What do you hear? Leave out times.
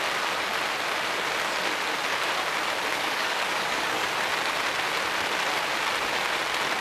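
Steady rain falling, an even hiss that holds throughout.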